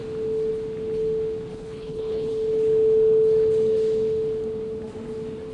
Berlin, Hamburger Bhf, exhibition - berlin, hamburger bhf, exhibition
Inside the left wing of the exhibition building on the first floor. The sound of the Ikeda exhibition db and visitors walking around - here the white room.
soundmap d - social ambiences, art places and topographic field recordings